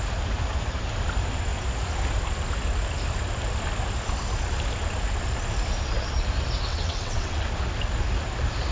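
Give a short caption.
Shallow stream ambience: a steady low rumble and hiss of running water.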